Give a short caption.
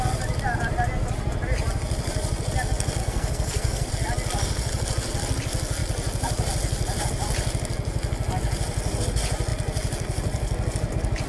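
Plastic bags crinkling and rustling as wrapped parcels are handled, over the steady low running of a motor scooter's idling engine.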